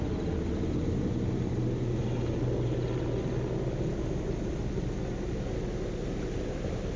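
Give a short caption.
A small moorland waterfall and stream rushing steadily, with a low, uneven rumble of wind on the microphone that swells and drops.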